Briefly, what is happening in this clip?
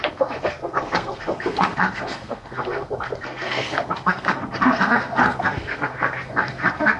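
A flock of hens pecking at watermelon chunks in a basin: rapid, irregular beak taps on the fruit and bowl, with clucking and soft chatter throughout. A steady low hum runs underneath.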